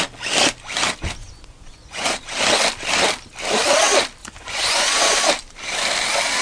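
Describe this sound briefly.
Formula offroad buggy engine revving in short sharp bursts that come closer and closer together.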